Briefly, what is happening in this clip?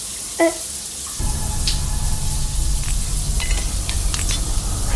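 Shower water spraying and dripping onto a tiled floor.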